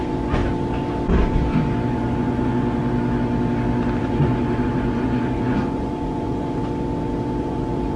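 Steady electrical hum of a household appliance, with a single sharp click a little over half a second in; a deeper hum joins from about one and a half to five and a half seconds in.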